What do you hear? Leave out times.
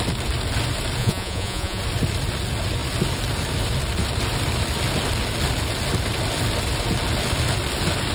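Heavy downpour falling hard on a moving car's roof and windscreen, heard from inside the cabin, steady and dense, with a low road rumble underneath.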